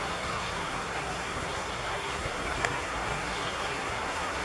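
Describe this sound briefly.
Steady outdoor background noise.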